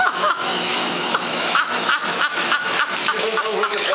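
Treadmill motor and belt running with a steady hum, with irregular knocks and clatter from the dog landing on and scrambling across the deck.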